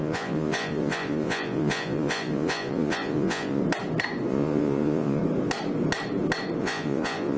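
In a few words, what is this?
hammer on anvil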